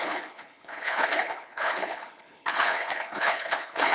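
A hand rummaging through a wooden tray of loose screws, nuts and small metal hardware, the parts rattling and clinking in several irregular bursts.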